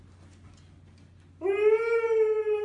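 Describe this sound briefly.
A husky howling.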